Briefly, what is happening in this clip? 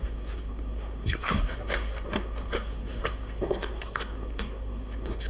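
Person chewing a mouthful of papaya salad with rice noodles and biting into raw vegetables, soft mouth sounds with a few brief crisp crunches.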